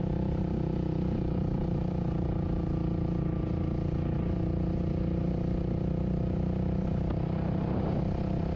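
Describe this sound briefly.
Yamaha XSR 155's single-cylinder engine running steadily as the motorcycle is ridden under way.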